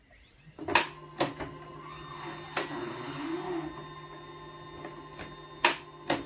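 HP LaserJet 5L laser printer starting a print cycle: its motor and fan start running about half a second in with a steady hum and whine, and its mechanism gives several sharp clicks, the loudest about half a second in and about five and a half seconds in.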